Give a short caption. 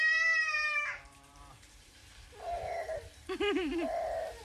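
Toddler girl crying.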